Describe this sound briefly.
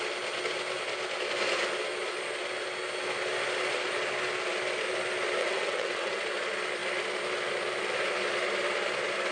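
Electric hand mixer running steadily with its twin beaters whisking a thin yellow mixture in a bowl.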